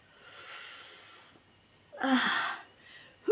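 A woman's breathy gasps and hissing intakes of breath while eating very spicy chili noodles: a long hiss near the start, a louder gasp about halfway and a short, sharp gasp near the end, her reaction to the burning heat.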